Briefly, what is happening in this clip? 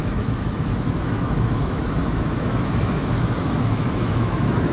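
WashTec SoftLine 2 car wash tunnel heard from inside the car: a steady rumble of water spray and machinery over the foamed car.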